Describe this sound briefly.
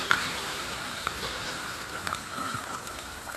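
Freezing rain falling steadily, a hiss dotted with many small ticks and occasional sharper clicks as it strikes ice-coated trees and crusted snow.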